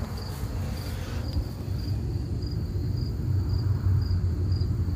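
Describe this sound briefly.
An insect chirping steadily outdoors.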